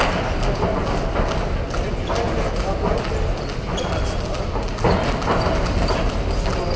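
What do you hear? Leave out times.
Boxing bout in an arena: boxers' footwork on the ring canvas and gloves landing, heard as scattered sharp knocks, over shouting voices from around the ring.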